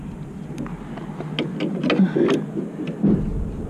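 Handling noises as a rubber bungee cord is stretched and hooked onto a metal bracket on a wooden swing-set post: scattered small clicks and rustles, with one sharp click a little past three seconds in.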